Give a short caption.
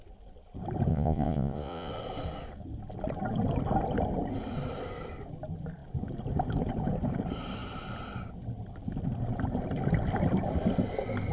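A scuba diver breathing through a regulator, heard underwater.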